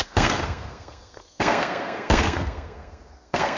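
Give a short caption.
Heavy gunfire from several guns.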